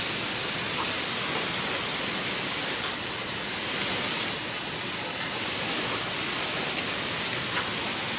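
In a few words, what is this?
ambience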